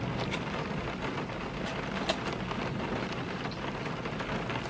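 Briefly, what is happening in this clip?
Steady rain falling on a car's roof and windows, heard from inside the cabin, with a few light ticks scattered through it.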